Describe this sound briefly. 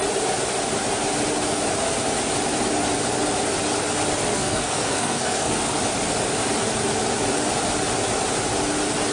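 Steady workshop machinery noise.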